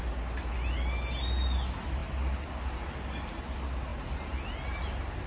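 A marmoset's thin, high whistling calls, a few short, slightly rising whistles in the first half, with short chirps about half a second in and again near the end. A steady low rumble lies under them throughout.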